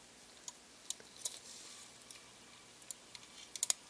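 Light plastic clicks and small snaps as a small screwdriver pries the retaining clips of a Panasonic Lumix ZS19 camera's top frame piece loose. The clicks come singly at first, then a quick cluster of sharper snaps near the end.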